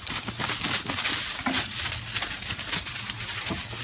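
Garden ivy and shrub leaves rustling, with twigs crackling in quick, irregular bursts.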